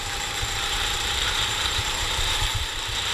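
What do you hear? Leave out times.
Cadet go-kart engine running at racing speed, its pitch climbing and dropping again and again as the throttle is opened and lifted, over a heavy low rumble.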